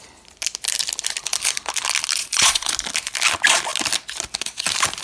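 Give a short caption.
Foil Pokémon booster-pack wrapper being torn open and crinkled.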